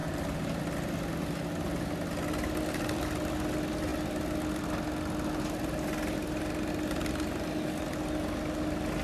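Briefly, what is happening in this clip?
Diesel engine of a JCB 3DX backhoe loader running steadily while it digs and loads soil, its pitch shifting a little as the machine works.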